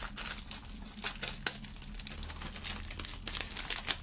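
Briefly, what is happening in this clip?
Clear plastic shrink-wrap being picked at and peeled off a DVD-style album case, with irregular crinkling and crackling throughout.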